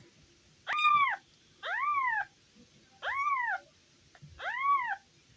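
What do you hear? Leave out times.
Newborn kitten, a day old, mewing over and over.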